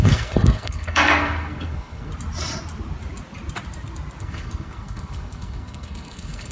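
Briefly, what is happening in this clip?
Metal clicks and a creak from the lock and latch of a metal-barred gate being worked by hand.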